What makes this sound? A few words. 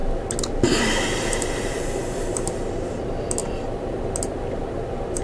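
computer mouse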